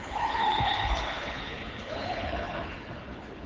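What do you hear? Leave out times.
Players' voices calling and chatting in an echoing sports hall, with scattered thuds of a volleyball bouncing on the wooden court floor.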